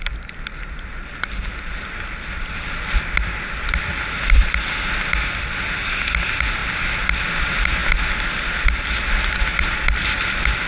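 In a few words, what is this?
skis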